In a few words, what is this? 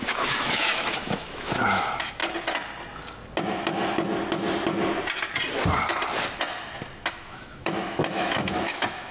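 mallet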